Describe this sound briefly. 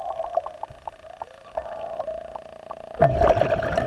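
A scuba diver's regulator breathing underwater.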